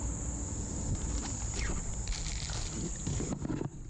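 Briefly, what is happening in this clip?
Steady, high-pitched insect chorus shrilling without a break, over a faint low steady hum.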